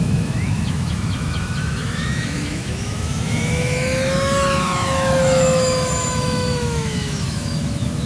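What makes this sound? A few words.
RC airplane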